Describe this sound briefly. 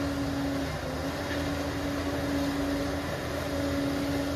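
Liebherr PR 746 crawler dozer working.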